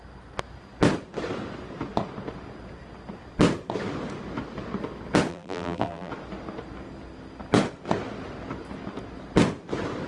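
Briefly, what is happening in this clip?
Fireworks bursting over a river.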